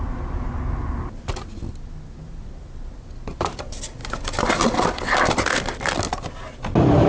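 An emptied plastic bento box and its lid being handled: a dense run of sharp plastic clicks, taps and crinkles about halfway through. Near the end it gives way to a steady background hum.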